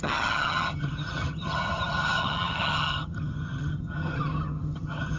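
Heavy breathing: a loud, sharp, breathy exhale near the start, then two longer, softer breaths.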